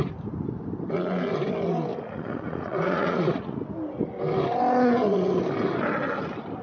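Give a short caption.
Male lions roaring: a series of long, deep roars with short pauses between them.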